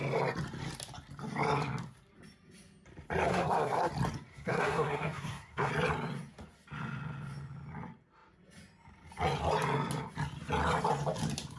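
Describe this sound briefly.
Two dogs, a five-month-old American Bully puppy and an adult American Staffordshire Terrier, growling in play while tugging on a rubber ring toy.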